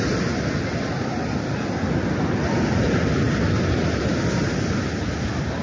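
Sea waves washing on a beach, with wind buffeting the microphone: a steady surf that swells a little midway and eases off near the end.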